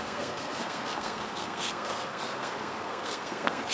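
A pen drawing a curved line on pattern paper: faint, light scratching in a series of short strokes.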